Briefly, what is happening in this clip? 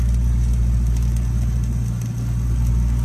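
Flux-cored arc welding crackling steadily over the low drone of an engine-driven welding machine.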